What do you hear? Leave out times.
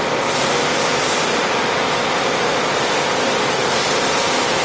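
Steady rushing background noise with a faint steady hum underneath.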